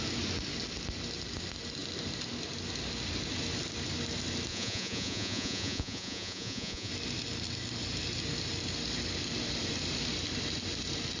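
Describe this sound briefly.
Electric arc welding on heavy structural steel.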